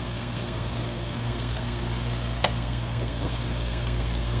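Smashburger patties sizzling on a Blackstone flat-top griddle, a steady frying hiss, with one sharp click almost two and a half seconds in.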